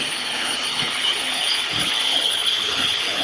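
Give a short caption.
Corded electric drill with a paddle mixer running steadily in a plastic bucket, stirring two-part Matrix Dryve casting mix.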